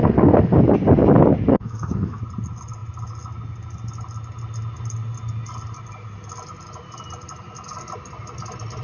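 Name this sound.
diesel locomotive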